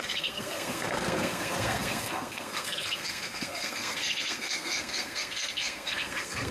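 A hippopotamus gives a loud, short snort of breath about a second in. A fast run of soft, evenly spaced ticks follows from about three to six seconds in.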